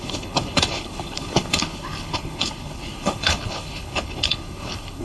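A series of irregular sharp knocks and clicks, the loudest about three and a half seconds in.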